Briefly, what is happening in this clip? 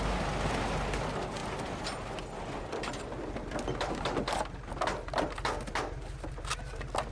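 Plastic bottles crackling and clicking as they are handled and sorted.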